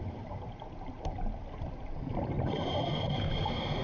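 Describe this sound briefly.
A scuba diver breathing through a regulator underwater: three short hissing inhalations through the demand valve, each with a faint whistle, and long bubbling rumbles of exhaled air, with quieter pauses between breaths.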